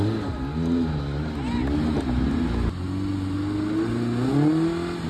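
Small Suzuki four-wheel-drive's engine revving up and down under load as it crawls over a steep, rocky track, its pitch rising and falling every second or so.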